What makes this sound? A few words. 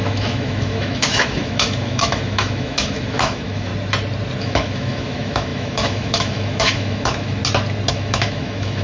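frying food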